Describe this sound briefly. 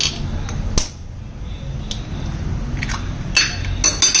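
Eggs being cracked into a ceramic bowl: several sharp taps and crackles of shell.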